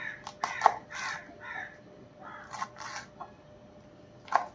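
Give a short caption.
Kitchen knife chopping green chillies finely on a plastic cutting board.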